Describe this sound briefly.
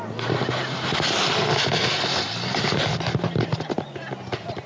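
Handling noise from a camcorder being moved and settled.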